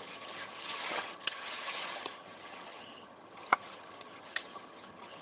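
Knife cutting vegetables on a bamboo cutting board: four sharp knocks at uneven intervals, with soft rustling in the first half.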